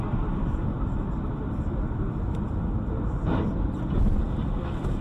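Dashcam-recorded road and engine noise inside a car driving at motorway speed, a steady dense rumble, with one louder burst of noise a little past halfway.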